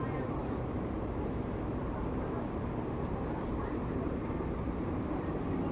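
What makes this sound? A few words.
vehicle horn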